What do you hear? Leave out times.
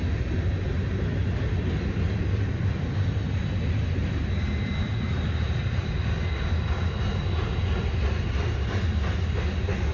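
Freight cars of a CSX manifest train rolling past: a steady, loud rumble of steel wheels on the rails.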